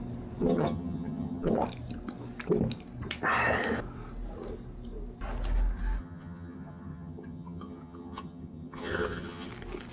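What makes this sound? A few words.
eating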